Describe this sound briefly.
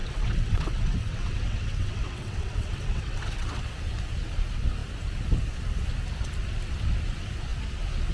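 Wind buffeting the microphone with a steady low rumble, under a few scattered crunches of a tortilla chip being chewed.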